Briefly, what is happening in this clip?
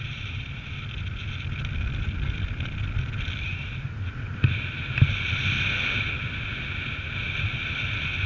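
Wind rushing over the camera microphone in paraglider flight: a steady airflow hiss with a hollow whistling edge and low buffeting rumble.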